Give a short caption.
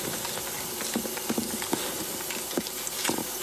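Outdoor field sound of scattered small taps and rustling over a faint steady hum.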